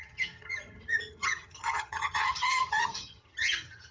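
Indian ringneck parakeets calling: a quick run of short, high chirps, about three a second, then louder, harsher squawks in the middle and one more near the end.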